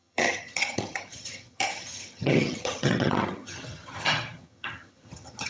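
A string of taps and knocks from handling kitchen containers and utensils while ground spice and chopped onion are added to raw chicken in a stainless steel pot. The loudest knock comes about two and a half seconds in.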